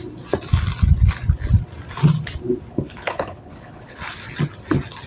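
Clear plastic wrap crackling and rustling as a wrapped jar is handled, with scattered clicks and a few dull thumps about a second in.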